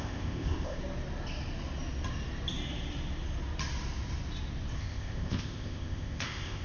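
Badminton rally: sharp racket-on-shuttlecock hits, irregularly about a second apart, over a steady low rumble in the hall.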